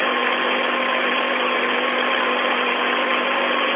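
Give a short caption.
Steady hiss with a faint, even hum and whine from an open spacecraft radio voice channel, carrying no speech.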